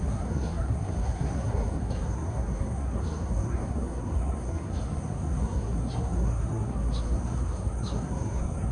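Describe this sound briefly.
A cat licking its fur close up.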